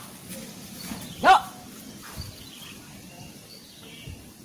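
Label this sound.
outdoor ambience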